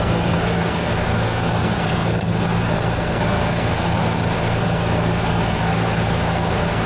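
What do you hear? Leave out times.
Piper Warrior III's four-cylinder Lycoming engine and propeller droning steadily, heard from inside the cabin.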